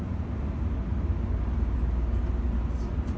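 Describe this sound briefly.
Solaris Urbino 15 city bus heard from inside its cabin while driving: a steady low engine and road rumble.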